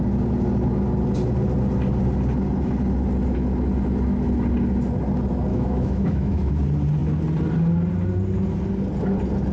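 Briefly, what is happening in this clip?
SVARZ-MAZ-6235.00 trolleybus under way, its electric traction drive whining over the rumble of the running gear.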